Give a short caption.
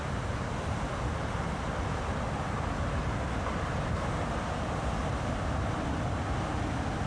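Steady city road traffic: a continuous hum of car, van and bus engines and tyres going by.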